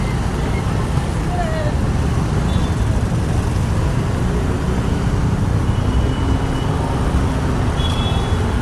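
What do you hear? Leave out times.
Steady road traffic noise, a continuous low rumble, with faint voices and a few brief higher tones over it.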